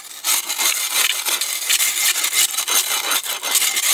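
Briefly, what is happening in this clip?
Hand saw cutting through wood in several runs of rapid rasping strokes, with short pauses between them.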